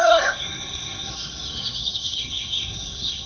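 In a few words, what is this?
rooster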